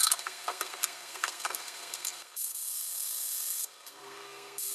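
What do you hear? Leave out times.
Small metal clinks and rubbing as a spray gun's aluminium paint cup is handled and fitted.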